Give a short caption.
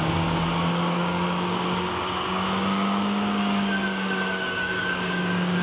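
Car engine running as the car drives.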